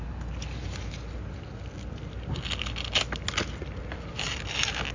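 Dry, dead succulent leaves being pulled off and crumpled by hand, crackling in short crisp clusters from about halfway in.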